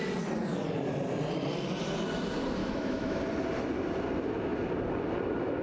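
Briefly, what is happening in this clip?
Jet airliner passing low overhead on approach.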